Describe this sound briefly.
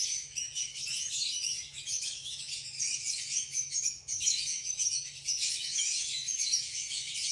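Lovebirds chattering.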